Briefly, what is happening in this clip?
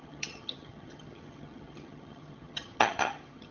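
Eating sounds: a fork clicking and scraping on a plate at scattered moments, with quiet chewing, over a steady low hum.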